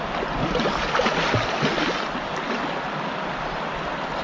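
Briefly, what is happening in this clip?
Shallow tidal creek water running steadily.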